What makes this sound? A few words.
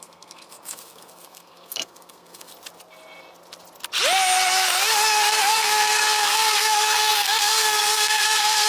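lawn mower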